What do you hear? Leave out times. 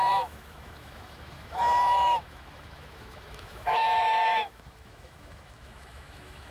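White domestic goose honking repeatedly.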